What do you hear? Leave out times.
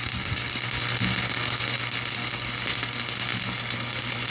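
Stick (shielded metal arc) welding with a 2.5 mm coated electrode on thin steel sheet, fed by a transformer welding machine.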